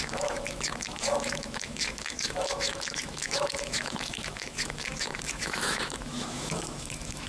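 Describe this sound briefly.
Close-miked cat eating soft food from a small dish.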